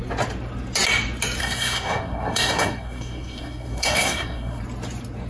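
Metal stirring utensil clinking and scraping against a stainless steel frying pan while pieces of raw pork with garlic and onion are stirred: about half a dozen sharp clinks at uneven intervals.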